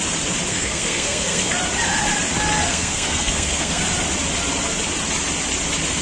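Steady outdoor noise of moving river water, with a faint rooster crowing about one and a half seconds in.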